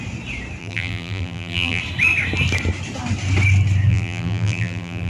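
Small birds chirping with short, high, curving calls scattered throughout, over a faint low background rumble, with one sharp click a little past the middle.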